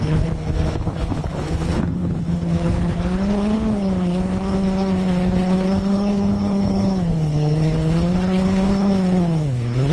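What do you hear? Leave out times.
Blade 350 QX quadcopter's brushless motors and propellers, heard from the aircraft itself.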